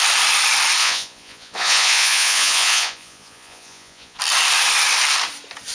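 The hand-pushed carriage of a domestic flatbed knitting machine sliding across the needle bed three times, a second-long sliding rattle on each pass, knitting a row with each stroke.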